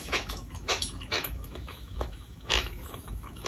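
A person chewing soft melon flesh close to the microphone, the chewing sounds coming in short irregular bursts, about two a second.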